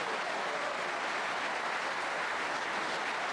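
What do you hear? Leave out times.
Snooker audience applauding.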